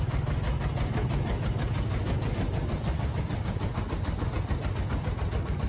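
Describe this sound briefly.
Single-cylinder diesel engine of a homemade three-wheeled công nông truck, loaded with sand, running with a steady, rapid chugging as it crawls along.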